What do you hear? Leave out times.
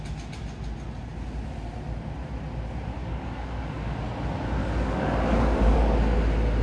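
Motor traffic on a nearby road: a steady low engine hum.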